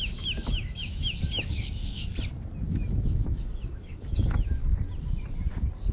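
A bird calling in a rapid series of short, falling notes, about three a second, that stops abruptly about two and a half seconds in, with fainter calls after. Low wind rumble on the microphone throughout.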